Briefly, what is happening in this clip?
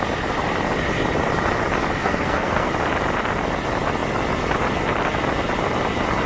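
Honda CG 125 Titan motorcycle riding at steady speed: the single-cylinder engine runs under a constant rush of wind on the microphone.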